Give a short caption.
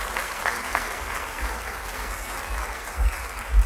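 Audience applauding.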